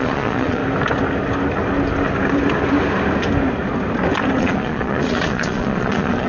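Outdoor ambience on a calm sea shore: a steady wash of noise with a faint, low, steady engine hum and scattered sharp clicks.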